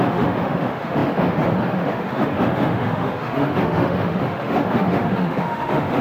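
A large crowd applauding: a steady, dense clatter of many hands.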